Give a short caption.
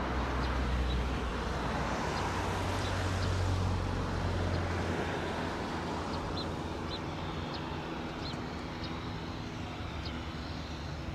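Airbus A319 jet engines running at taxi power, a steady hum with droning tones.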